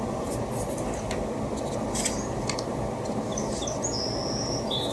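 Low steady background noise with faint scratching and a few light clicks.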